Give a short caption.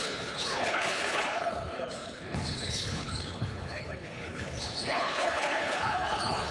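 Basketball game in a large sports hall: the ball bouncing, sneakers squeaking on the hall floor in short chirps, and players' and spectators' voices, all echoing.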